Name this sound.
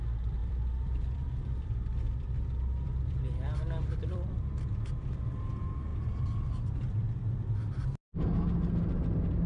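car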